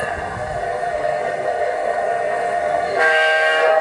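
ESU sound decoder in a Union Pacific GP9 garden-railway model locomotive playing a diesel engine sound through its loudspeaker as the model moves slowly. A short horn blast comes about three seconds in and lasts under a second.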